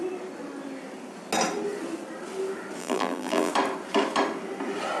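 Steel spatula clinking and scraping against a tawa as a gram-flour omelette is pressed and shifted: one sharp clink about one and a half seconds in, then a quick run of short clinks and scrapes near the end.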